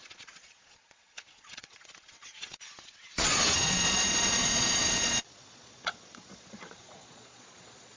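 A few light clicks of handling the fittings, then about three seconds in, compressed air hisses loudly into a bead-seater tank made from a propane cylinder through its air-hose fitting for about two seconds and cuts off sharply. A faint steady hiss follows.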